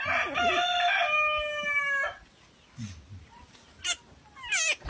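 A rooster crowing once: a single drawn-out call of about two seconds, steady in pitch and dropping a little at the end. Two short, high, rising squeaks follow about four and five seconds in.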